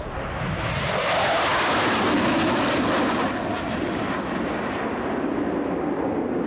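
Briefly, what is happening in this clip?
Jet noise of a Panavia Tornado GR4's twin RB199 turbofans as it passes low.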